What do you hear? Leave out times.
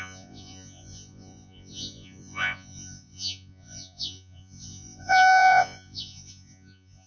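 Domestic geese.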